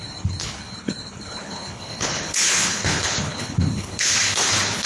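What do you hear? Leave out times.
Silat practice: bare feet thudding and stamping on a tiled floor.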